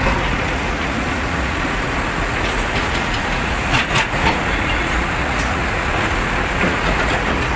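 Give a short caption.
Komatsu PC130 hydraulic excavator's diesel engine running steadily under load as the machine tracks and works its boom.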